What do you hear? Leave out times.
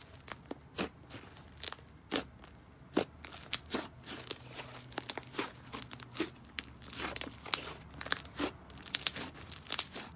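Thick white cloud-cream-type slime being kneaded, stretched and pressed by hand, giving off sticky crackling and tearing sounds.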